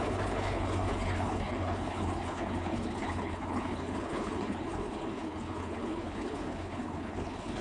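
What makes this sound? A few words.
truck engine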